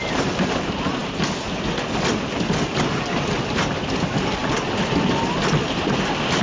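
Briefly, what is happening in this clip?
Whip amusement ride car rolling and rattling along its track, with scattered clanks and a few brief squeals.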